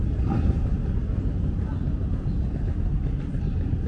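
City street ambience: a steady low rumble of traffic with faint voices of passers-by.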